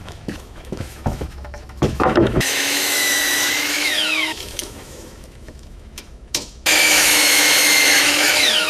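DeWalt sliding compound miter saw cutting framing lumber, twice, about two seconds each. After each cut the motor winds down, falling in pitch.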